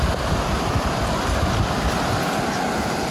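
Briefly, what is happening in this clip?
River water rushing over rapids, a steady hiss, with wind rumbling on the microphone.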